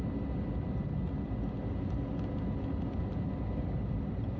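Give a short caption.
Cabin noise of an Airbus A320neo climbing out after takeoff: its turbofan engines at climb power heard inside the cabin as a steady, loud, deep noise.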